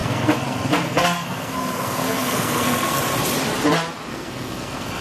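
Street traffic with a vehicle horn sounding steadily for about two seconds, starting about a second in.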